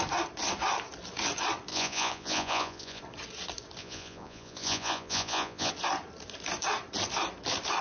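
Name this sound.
knife chopping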